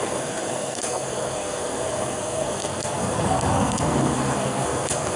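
Small scissors picking and snipping into the fabric layers of a machine-made linen wash button: a few faint, sharp clicks, three clearer ones about two seconds apart, with a soft rustle of cloth around the middle.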